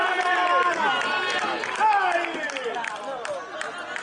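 Several young male voices shouting and calling across an outdoor football pitch, overlapping, with repeated high calls that fall in pitch.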